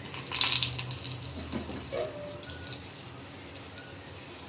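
Dried red chillies and cumin seeds sizzling in hot oil in a small aluminium pot as a tempering (baghar). The hiss swells about half a second in, then settles to a lower, steady sizzle with small crackles.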